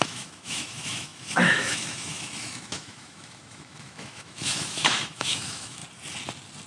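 A wood campfire crackling with sharp pops, and boots crunching through dry leaf litter, loudest about one and a half seconds in and again around five seconds in.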